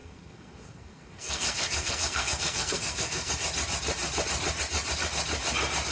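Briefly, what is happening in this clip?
Hand-drill friction fire: palms spinning a burdock spindle back and forth, its tip grinding into a willow hearth board.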